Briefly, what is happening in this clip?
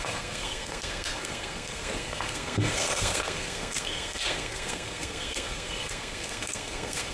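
Porcupine quills being plucked out by hand and dropping into a plastic basin: faint scattered clicks and rustles.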